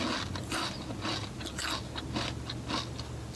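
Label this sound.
chewing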